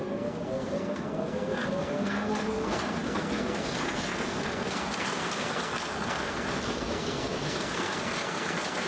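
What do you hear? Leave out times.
Tram heard from inside as it gathers speed.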